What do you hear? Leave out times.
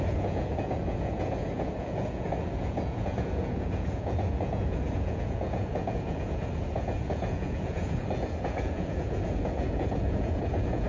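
Freight wagons (flat wagons and hopper wagons) rolling past on the track, their wheels clacking steadily over the rail joints above a continuous rumble.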